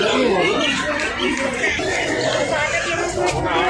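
Several people talking at once: overlapping conversational chatter, no single voice standing out for long.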